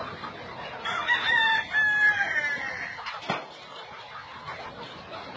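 A large flock of chickens clucking and calling, with one rooster crowing a single long crow about half a second in that lasts roughly two seconds.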